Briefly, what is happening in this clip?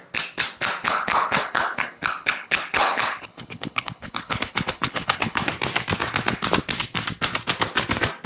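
Hands massaging the shoulders, neck and back through a shirt, with scratchy rubbing of palms on the fabric and fast rhythmic tapping strokes.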